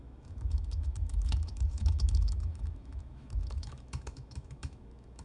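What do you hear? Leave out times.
Typing on a laptop keyboard: rapid runs of key clicks in three heavy stretches, with a dull low thud under the fastest runs, alternating with slower, sparser keystrokes.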